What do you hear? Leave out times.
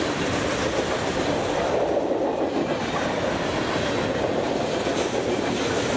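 Loaded freight cars of a fast freight train (tank cars, covered hoppers, coil cars and boxcars) rolling past at speed: a steady, loud rumble of steel wheels on rail with scattered clatter and clicks from the wheel sets.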